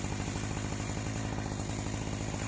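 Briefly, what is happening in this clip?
Husqvarna 372XP two-stroke chainsaw idling steadily.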